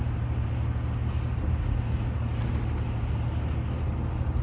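Steady low drone of engine and tyre noise inside a vehicle cruising at highway speed.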